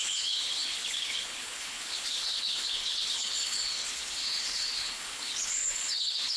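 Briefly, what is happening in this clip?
Several small birds chirping and twittering: short, high calls in quick, overlapping runs over a faint hiss.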